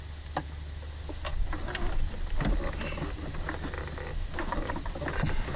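Irregular knocks, clicks and rattles of dash parts and wiring being handled and fitted under a stripped Jeep dashboard, over a steady low hum.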